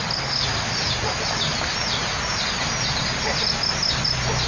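A small bird chirping over and over in short, high, falling notes, a couple a second, against a steady outdoor hiss.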